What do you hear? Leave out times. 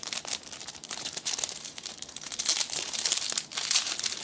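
A plastic gashapon capsule snapped open with a sharp click and a few clacks.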